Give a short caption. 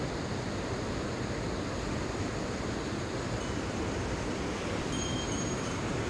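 Mountain stream rushing steadily down a steep rocky cascade, a constant loud wash of whitewater.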